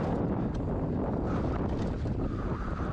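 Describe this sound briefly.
Wind buffeting the microphone of a mountain bike rider descending a dirt trail at speed, over the rumble of knobby tyres on packed dirt and small knocks and rattles from the bike.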